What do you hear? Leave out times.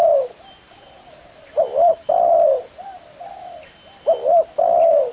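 A bird cooing over and over.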